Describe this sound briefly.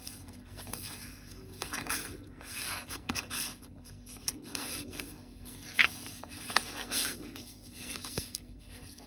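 Soft rustling and brushing of paper as journal pages, a paper tag and a small envelope booklet are handled and turned.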